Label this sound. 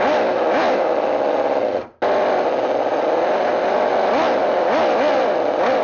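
model engine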